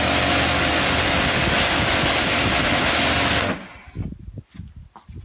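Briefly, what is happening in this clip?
Kärcher K7 pressure washer spraying.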